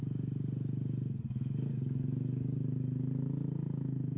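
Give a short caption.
Small motorcycle's engine running under way, heard from the rider's seat, its note rising and falling with the throttle.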